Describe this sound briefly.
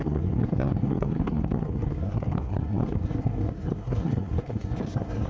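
Aprilia Pegaso 650 Strada's single-cylinder engine running at road speed under heavy wind rush on the microphone.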